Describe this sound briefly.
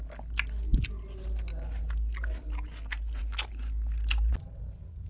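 Close-up eating sounds: a person biting and chewing a meal of pakhala water rice, egg omelette and raw cucumber-onion salad, with many sharp crunches coming close together.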